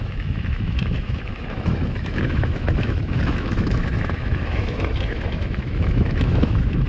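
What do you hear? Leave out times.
Mountain bike riding fast down a rocky dirt singletrack: wind on the microphone, tyres on loose stones and dirt, and many quick clicks and rattles from the bike over the bumps.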